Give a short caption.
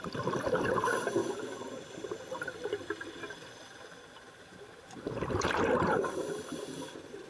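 A scuba diver breathing through a regulator underwater.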